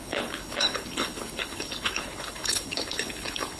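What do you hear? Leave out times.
A person chewing sauce-coated seafood close to the microphone.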